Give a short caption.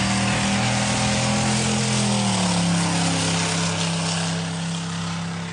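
Single-cab pickup truck's engine at full throttle down a drag strip.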